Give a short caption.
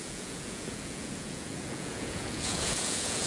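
Ocean surf breaking and washing up the shore in a continuous rush.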